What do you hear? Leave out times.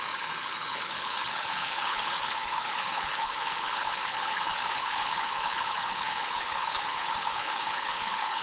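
Kitchen faucet spray running steadily, splashing into a stainless steel sink and over a parrot standing in the stream.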